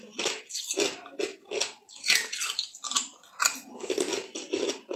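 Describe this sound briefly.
Hard clear ice being bitten and chewed: a dense, continuous run of sharp crunches and cracks.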